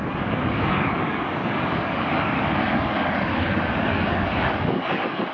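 Jet engines of a Boeing 737-800 (CFM56 turbofans) flying past on landing approach with gear down, a steady rushing roar that swells in over the first second.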